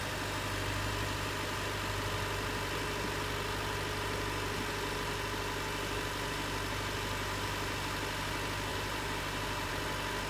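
1992 Honda Civic LX's 1.5-litre 16-valve four-cylinder engine idling steadily under the open hood. It is on a raised cold-start fast idle of about 1500 rpm after its first start of the day in freezing weather.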